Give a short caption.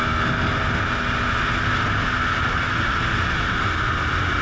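Motorcycle engine running at road speed under heavy wind noise on the microphone.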